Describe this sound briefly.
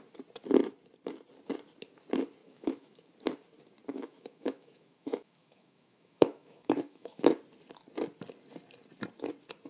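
A person biting and chewing crumbly pressed clay, recorded close to the microphone: quick runs of dry crunches and chews.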